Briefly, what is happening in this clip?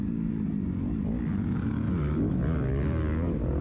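Dirt bike engine, heard from on the bike, revving up and down continuously as the throttle is worked and gears are changed around the track, with rushing noise over it.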